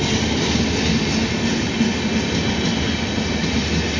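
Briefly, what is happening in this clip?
Janshatabdi Express passenger coaches rolling past at speed.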